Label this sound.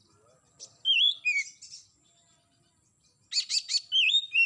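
magpie-robin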